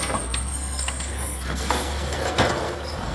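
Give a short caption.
Automated side-loader garbage trucks at work. A diesel engine runs steadily while the hydraulic arm lifts wheeled carts and dumps them into the hopper, with repeated sharp bangs of carts and trash hitting metal and rising and falling hydraulic whines.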